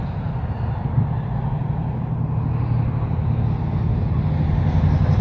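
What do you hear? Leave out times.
Road traffic: a steady low engine hum.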